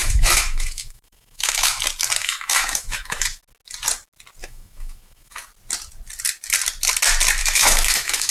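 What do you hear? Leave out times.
Foil trading-card packs being torn open and crinkled, with the cards handled and sorted.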